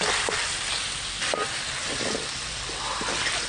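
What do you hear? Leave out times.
Whole eggs frying in a spicy sauce in a wok, sizzling steadily, while a wooden spatula stirs them with repeated scrapes and knocks against the pan.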